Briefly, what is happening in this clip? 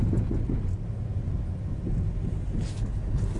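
Steady low rumble of road and engine noise inside a moving car's cabin.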